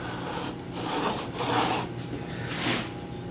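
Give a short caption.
Wooden router jig handled and slid on its base: a few short wood-on-wood scraping rubs.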